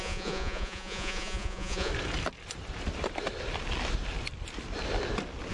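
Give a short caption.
Mountain bike rolling over a dry dirt-and-stone singletrack: steady tyre rumble and wind buffeting the microphone, with scattered sharp clicks and knocks as the wheels strike stones and the bike rattles.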